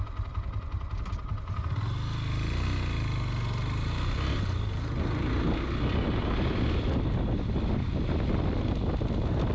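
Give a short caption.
Motorcycle engine idling with an even pulse.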